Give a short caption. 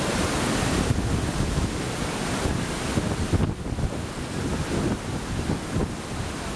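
Kintetsu rapid express electric train running along the platform, a continuous rush of wheel and running noise mixed with wind buffeting the microphone and falling rain.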